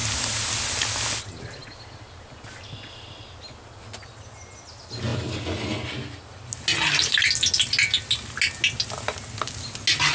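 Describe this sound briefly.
Cubes of fat sizzling in hot oil in a cast-iron kazan, which stops abruptly early on. Later comes a run of sharp metal clinks and scrapes as a metal skimmer scoops the fried cracklings out of the kazan, with a few more clinks spread through the rest.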